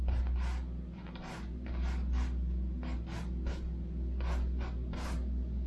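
Paintbrush strokes on canvas: about a dozen short, scratchy swishes in an irregular rhythm, over a steady low hum.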